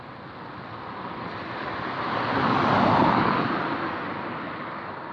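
A car passing on the road, its tyre and engine noise swelling to a peak about three seconds in and then fading away.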